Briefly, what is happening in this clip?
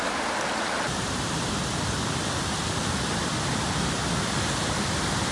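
Rushing floodwater pouring across a road and through woods, a steady rushing noise.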